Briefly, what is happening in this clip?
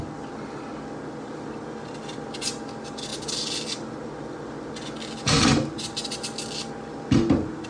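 Hand-peeling yam with a kitchen knife: faint scraping strokes.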